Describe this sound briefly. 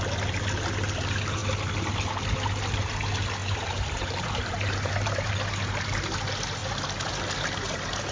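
Steady trickling, pouring water in an above-ground pool.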